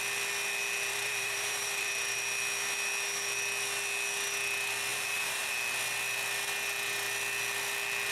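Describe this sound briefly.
Ultrasonic probe's heterodyned output from an earthing stud: a steady electrical hum made of several constant tones over a hiss, with a faint slow pulsing underneath.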